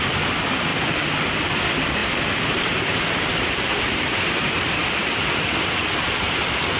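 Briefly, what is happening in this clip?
Small artificial rock waterfalls splashing into a garden pond.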